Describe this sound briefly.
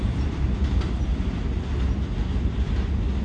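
Kawasaki R211A subway train pulling out: a steady hum.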